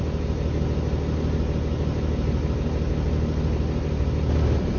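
Old Mercedes-Benz truck's diesel engine running steadily, heard from inside the cab, with the gearbox in low range; the engine note swells slightly about four and a half seconds in, followed by one sharp click.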